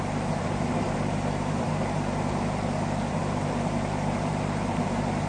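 Steady hum of aquarium equipment, with a low, even noise of bubbling water from the tank's aeration.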